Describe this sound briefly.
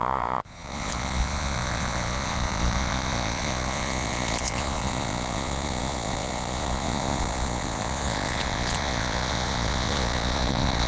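Recovery truck's engine running with a steady low hum while its winch draws a broken-down hatchback up the flatbed ramp, with a few light clanks.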